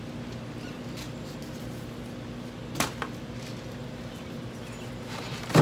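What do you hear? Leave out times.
Scattered handling knocks and rustles as the plastic-wrapped grass catcher bag and its frame are pulled out of a cardboard mower box.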